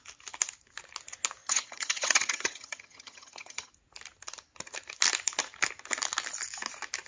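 Foil booster pack of trading cards crinkling in the hands as it is squeezed and worked open at the top, in irregular bursts of crackles with a short lull about halfway.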